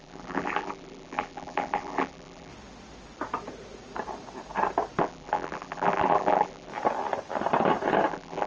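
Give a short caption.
Stiff plastic blister packaging crinkling and crackling in irregular bursts as it is pried apart and the card backing is pulled free.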